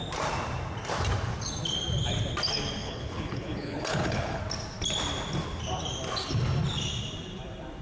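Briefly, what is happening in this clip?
Badminton rally in a sports hall.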